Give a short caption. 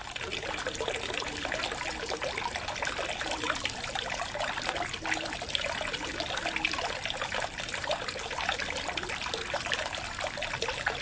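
Aquarium water trickling steadily, a dense, even run of tiny splashes and bubbles that does not let up.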